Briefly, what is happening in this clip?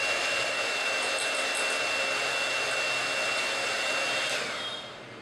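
Electric hand mixer beating whipping cream to soft peaks in a glass bowl.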